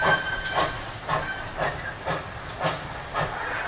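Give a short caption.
GWR 57xx pannier tank steam locomotive working a goods train.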